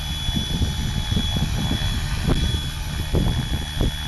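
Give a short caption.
Electric RC helicopter (S four Concept, Scorpion 4025-890 brushless motor on a 6S battery) spooling up.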